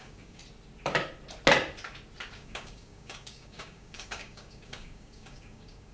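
Teaspoon knocking against a mixing bowl: two sharper clinks a little over half a second in, then a run of faint light ticks.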